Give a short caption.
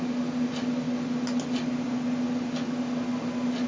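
Computer mouse button clicks selecting and opening an icon.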